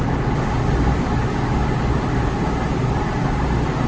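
Steady low-pitched room hum, even throughout, with no distinct events.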